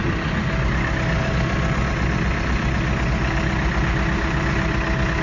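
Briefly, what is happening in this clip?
Claas Axos 340 tractor's four-cylinder Perkins diesel idling steadily.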